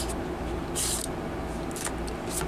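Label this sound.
playing cards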